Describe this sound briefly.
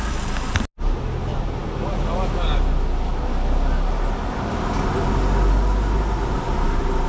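Car engine and tyre rumble heard from inside a slowly moving car, a steady low drone with faint voices now and then.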